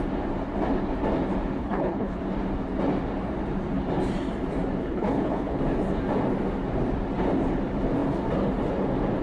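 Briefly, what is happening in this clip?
Running sound of a Meitetsu 3500 series GTO-VVVF electric multiple unit travelling at a steady pace: wheel and rail noise with occasional clicks over rail joints under a few steady hums.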